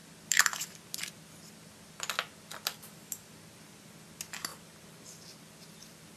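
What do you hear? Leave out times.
Small plastic glitter jars being handled and their screw lids twisted open: a dozen or so sharp plastic clicks and crackles at irregular intervals, some in close pairs, over a low steady hum.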